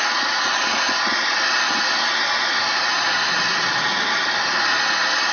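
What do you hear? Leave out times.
Handheld gas blowtorch burning with a steady loud hiss while it heats a steel gun barrel for oil bluing.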